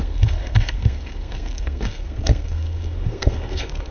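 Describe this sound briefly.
Fingers mixing and squeezing fried rice into sticky Manchurian gravy on a steel plate, with scattered wet squishes and light clicks against the metal, over a steady low hum.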